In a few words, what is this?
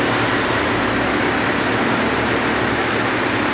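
forklift engine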